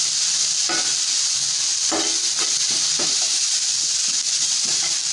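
Sliced onions and ginger-garlic-green chilli paste sizzling in oil in a nonstick pan, a steady hiss. A spatula stirs and scrapes through it in irregular strokes, as the paste is sautéed until its raw smell goes.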